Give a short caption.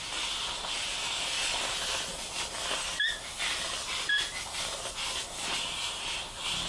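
Handheld upholstery steamer hissing steadily as its nozzle is held on a cushion seam to soften the covering and shrink out a wrinkle.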